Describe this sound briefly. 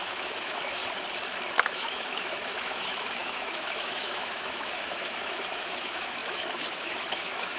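Steady rush of flowing river water, with a few scattered sharp clicks.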